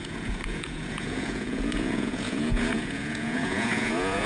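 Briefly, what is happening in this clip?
Yamaha dirt bike engine revving up and down over and over as the bike is ridden along a rough, muddy trail, with a few sharp knocks from the bike over bumps.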